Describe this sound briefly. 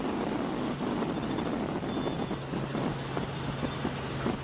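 Robinson R44 helicopter in flight, heard from inside the cabin: a steady rush of engine, rotor and wind noise.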